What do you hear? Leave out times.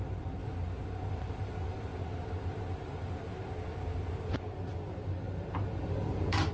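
Steady low rumble of an M8 railcar running, heard inside its small restroom.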